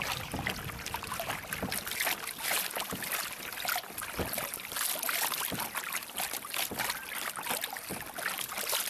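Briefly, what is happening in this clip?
Small waves splashing and lapping against a moving kayak's hull, with irregular crackly splashes.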